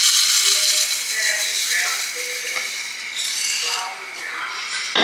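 Dry rolled oats poured from a glass jar into a metal pot, a rushing hiss for about two seconds. Then a wooden spoon stirs them, with a sharp knock against the pot near the end.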